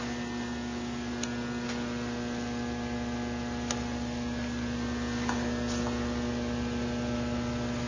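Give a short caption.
Steady electrical mains hum, with a few short faint clicks or taps scattered through it.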